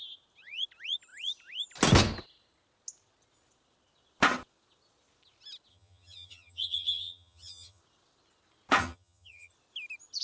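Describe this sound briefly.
Birds chirping over knocks and clatter of small plastic toy parts being handled and set down on a hard plastic surface.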